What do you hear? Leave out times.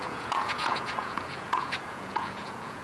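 Small rubber handball being slapped by hand and bouncing off a concrete wall and the court.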